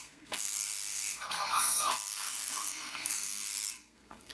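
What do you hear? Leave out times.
Tattoo machine buzzing steadily as it works a portrait into the skin of a forearm.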